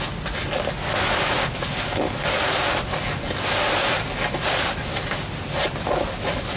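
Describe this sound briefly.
Cloth rustling and swishing as a cotton half-width obi is wrapped, pulled snug and tied over a cotton-linen kimono.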